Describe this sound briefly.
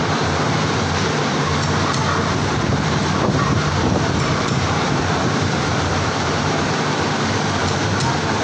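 Steady hum and rushing noise of running machinery in a workshop, with a few faint ticks.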